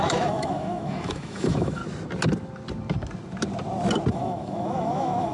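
Small electric motor of a children's ride-on toy car whining as the car drives, the pitch wavering slightly; the whine drops back in the middle and picks up again near the end. A few sharp knocks and bumps sound over it, the loudest about four seconds in.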